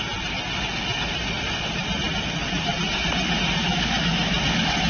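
Diesel locomotive engine running as the train approaches, a steady low drone that grows gradually louder.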